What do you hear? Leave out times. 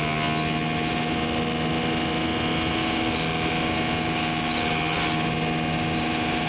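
Electric motor and propeller of a HobbyZone Super Cub model airplane running steadily in flight, heard close up from a camera mounted on the airframe; its pitch slowly wavers up and down.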